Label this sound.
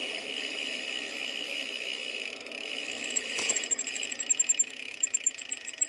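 bicycle freehub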